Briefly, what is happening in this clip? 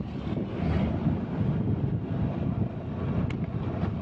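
Heavy wind buffeting on the microphone over the steady engine and road rumble of a moving vehicle.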